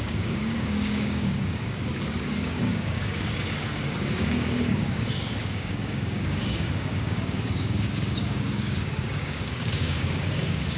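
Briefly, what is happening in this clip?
Street traffic noise: motorcycles and other motor vehicles running past, a steady low rumble.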